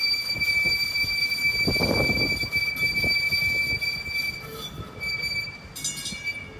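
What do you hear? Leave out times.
Steel wheels of a battery-electric tram squealing on a curve in the track.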